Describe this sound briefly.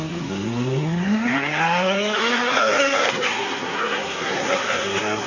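Several sports and muscle cars, among them a Ferrari 458 Italia and a Ford Mustang GT, accelerating hard one after another. Their engine notes climb in pitch again and again as they shift up through the gears.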